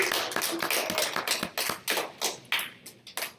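A small audience clapping, the separate claps dense at first, then thinning out and stopping shortly before the end.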